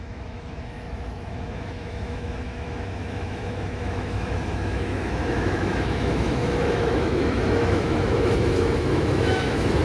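Diesel locomotive BR235 hauling a train of tank wagons, approaching and growing steadily louder throughout, with a steady hum from the engine.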